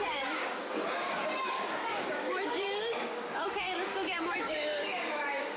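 Indistinct chatter of many voices, children's among them, in a busy indoor room.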